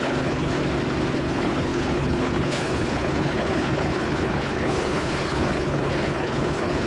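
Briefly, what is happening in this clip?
London double-decker diesel buses in street traffic: one bus engine runs with a steady drone.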